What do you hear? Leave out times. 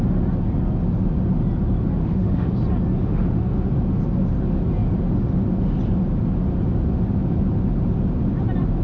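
Steady in-flight cabin noise inside a Boeing 747-400 airliner: a constant low rumble of airflow and engines. Faint, indistinct voices are heard now and then.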